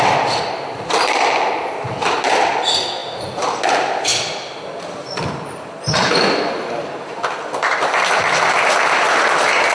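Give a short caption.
A squash rally.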